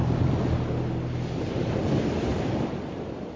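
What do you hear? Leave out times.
Wind buffeting the microphone over choppy harbour water.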